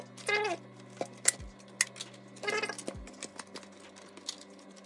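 Sharp plastic clicks and creaks as the clipped plastic housing of a Honda Civic instrument cluster is pried apart by hand, with a few short squeals that fall in pitch.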